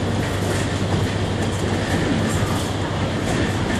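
Steady engine and road noise inside a moving bus, with the tyres running on a wet road.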